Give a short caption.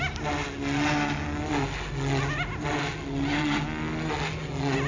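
Goosky S2 electric RC helicopter in flight, its rotors and brushless motors making a buzzing whine.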